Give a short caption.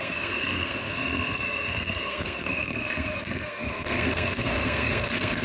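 Electric hand mixer beating cream cheese and sugar in a glass bowl.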